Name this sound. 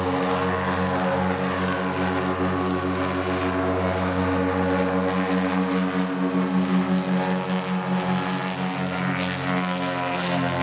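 airship engine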